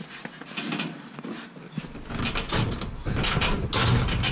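Wooden cradle frame knocking, rattling and scraping against a steel boat trailer as it is shifted by hand, with pins just pulled to free it for hoisting. A cluster of knocks and rattles in the second half, over a low rumble.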